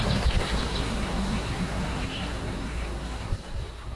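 Outdoor ambience of birds chirping in quick high calls over a steady low rumble, with a louder low bump about half a second in and another near the end, fading out at the close.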